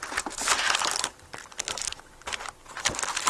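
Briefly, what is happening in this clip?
Wrapped hockey card packs crinkling and rustling as they are pulled one after another out of a cardboard box and stacked, with irregular scrapes and shuffles.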